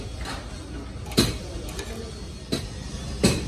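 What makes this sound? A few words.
metal tapping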